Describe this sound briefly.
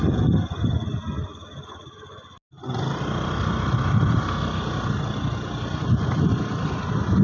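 Motor scooter being ridden: engine and road noise under a gusting rumble of wind on the microphone.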